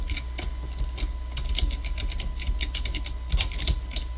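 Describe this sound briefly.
Typing on a computer keyboard: a run of quick, irregular keystroke clicks over a faint steady electrical hum.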